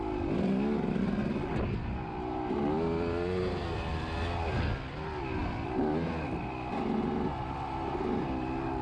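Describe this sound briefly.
Kawasaki KX250 two-stroke dirt bike engine under hard riding.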